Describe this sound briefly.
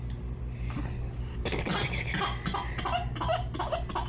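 A woman and a baby laughing in three bursts of quick, repeated laughter during tickling play.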